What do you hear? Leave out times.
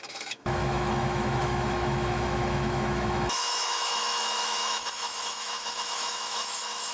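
Benchtop mini wood lathe running while a gouge cuts a spinning wooden blank round: a loud, steady rush of cutting noise with a constant high whine.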